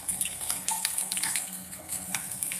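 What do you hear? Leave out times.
Sliced shallots sizzling in hot coconut oil with mustard seeds, a steady hiss dotted with fine crackles as they fry.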